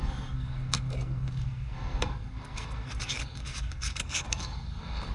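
Dauber cap of a metal can of PVC primer being fitted and twisted back onto the can: an irregular run of small metallic clicks and scrapes.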